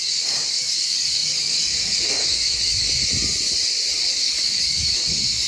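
Steady high-pitched buzz of a cicada chorus, with soft footsteps on a path.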